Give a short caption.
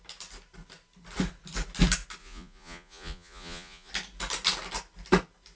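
Hands opening an advent-calendar compartment and handling a small mineral specimen: rustling with an irregular series of sharp taps and clicks.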